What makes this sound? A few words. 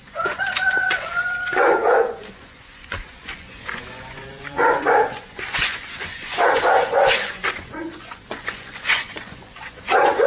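animal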